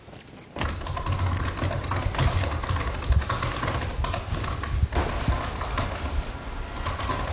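Rapid typing on a laptop keyboard: a dense run of quick key clicks that starts about half a second in, after a short quiet stretch.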